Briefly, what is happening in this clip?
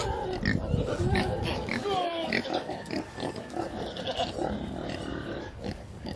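Several pigs grunting irregularly as they root and eat in mud.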